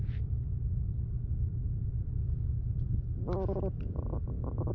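Steady low wind rumble on the microphone. About three and a half seconds in comes a short pitched grunt, then a quick run of short pulsed croaks.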